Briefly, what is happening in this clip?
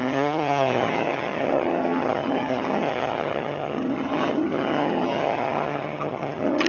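2015 KTM 200 XC-W's single-cylinder two-stroke engine under hard riding, revving up and dropping back over and over.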